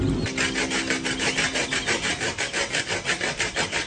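Lemon being zested on a flat metal hand grater: quick, even rasping strokes, about seven a second, starting about half a second in.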